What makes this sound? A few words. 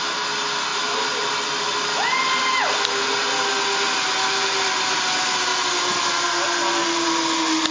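zip line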